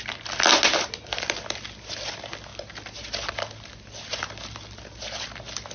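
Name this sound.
slime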